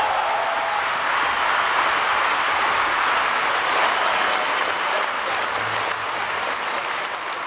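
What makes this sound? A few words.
applause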